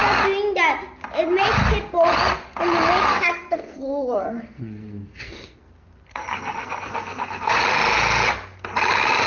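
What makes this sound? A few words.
reciprocating saw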